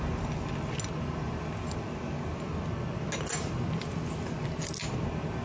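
A few light metallic clicks and clinks of small steel instruments and adapter parts being handled, over a steady low hum. The clicks are faint at first, with a stronger pair about halfway and a sharp one near the end.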